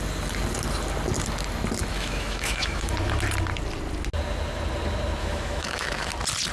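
Car tyre rolling slowly over small plastic jelly cups, the thin plastic crackling and popping as they burst, over a low engine hum. After a sudden cut, a louder burst of crackling near the end as the tyre crushes plastic cups of Orbeez water beads.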